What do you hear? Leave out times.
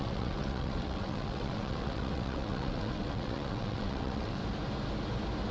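Steady, loud rush and rumble of a Boeing 737 flight deck on final approach: airflow over the nose and the engines at approach power, heard from inside the cockpit.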